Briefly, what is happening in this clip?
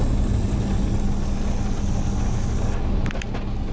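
Steady low rumble and constant hum inside a car's cabin, typical of the car idling while it sits out a storm.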